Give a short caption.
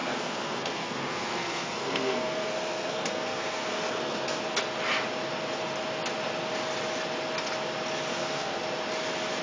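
Steady noise of cleanroom air handling and machine fans.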